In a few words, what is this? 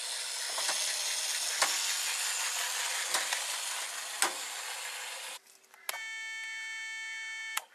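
train controller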